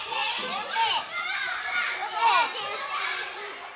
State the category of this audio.
Soundscapes > Indoors